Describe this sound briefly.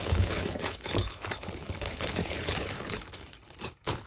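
Wrapping crinkling and rustling as a gift is unwrapped by hand, with a few light knocks as things are handled and set down.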